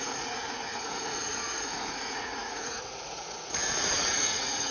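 Angle grinder disc grinding into steel plate with a steady high whine, cutting the back-grind groove along the weld joint, about 1/8 inch deep, and widening it to 3/16 inch. It eases off briefly about three seconds in, then bites in again, louder.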